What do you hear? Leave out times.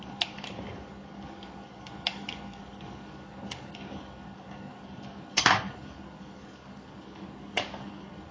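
Scattered small clicks and taps of a screwdriver working a screw in a power drill's plastic housing.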